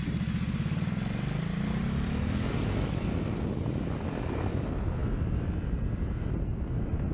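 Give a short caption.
A 2017 Ducati Supersport's 937 cc L-twin engine pulls away and accelerates.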